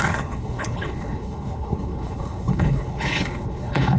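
Stainless steel saucepan slid across a glass-ceramic cooktop: a short rasping scrape at the start, then a quiet stretch and two light knocks near the end.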